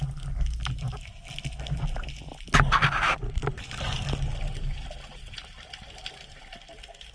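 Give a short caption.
Water noise heard underwater through a camera housing as a spearfisher moves.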